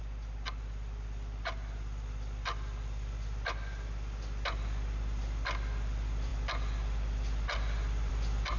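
Clock ticking once a second, each tick a little louder than the last, over a low steady hum.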